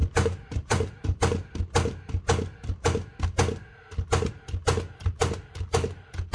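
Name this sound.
nail gun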